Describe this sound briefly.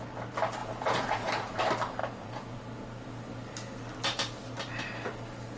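Coloring utensils being handled and set down.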